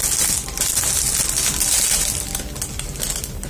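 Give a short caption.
Clear plastic bread wrapper crinkling as it is handled and pulled back from the bread.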